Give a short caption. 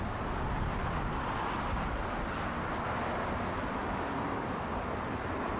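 Distant, steady jet engine noise from an Airbus A330-203 with General Electric CF6 engines, rolling out on the runway after landing.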